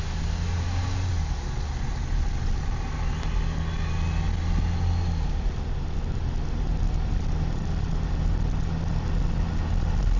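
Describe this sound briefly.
Car engine and road rumble heard from inside the moving vehicle.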